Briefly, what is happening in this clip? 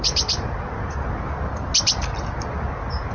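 Small songbirds calling.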